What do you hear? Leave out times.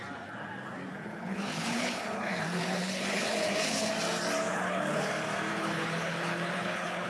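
Ford Mustang accelerating hard down a quarter-mile drag strip, its engine pitch climbing through the gears.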